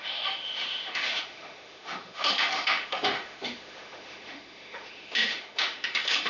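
A wooden jig piece scraping as it slides along an aluminium track saw guide rail, then sharp knocks and clacks of wood against the rail in two clusters, about two and a half and five and a half seconds in.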